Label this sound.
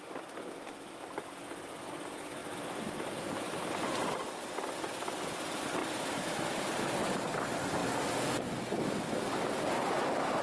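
vehicle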